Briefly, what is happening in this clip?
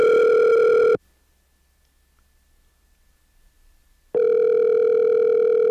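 Telephone ringback tone heard while an outgoing call is placed.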